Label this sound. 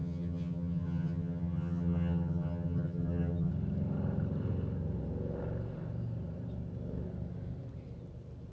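vehicle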